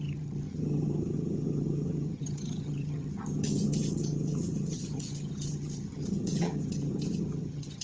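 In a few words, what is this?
cat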